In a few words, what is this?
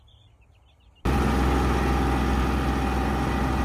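tractor engine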